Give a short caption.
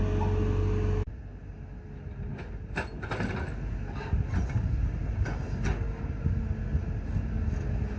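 Crawler excavators' diesel engines running as they dig and move dirt, with a steady higher whine over the engine hum and several sharp knocks. Several clips are cut together, so the engine sound changes abruptly a few times.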